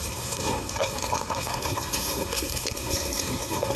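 Dogs taking and chewing crumbly dried treats from a hand: wet mouth and chewing noises, with two sharp snaps, one about a second in and one near three seconds.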